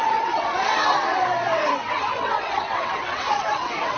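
A large crowd of young people and children shouting and chattering at once, many voices overlapping in a steady din.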